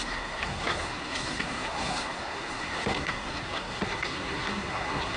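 Close-miked chewing and biting of pizza, with scattered crisp crackles and mouth clicks.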